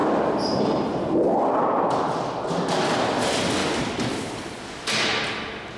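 A large 24-gauge sheet-metal panel being handled: a rumbling wobble as the thin sheet flexes, then two sharp thuds about two and a half and four and a half seconds in as it is laid and slid onto the folder's metal bed.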